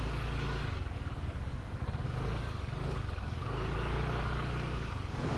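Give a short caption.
A motorcycle riding at road speed in traffic: the engine runs steadily, its note shifting now and then, under continuous road noise.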